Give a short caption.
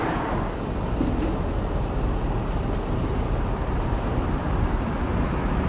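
Road traffic: cars and trucks driving past on a busy multi-lane road, a continuous rumble of engines and tyres that swells as vehicles go by.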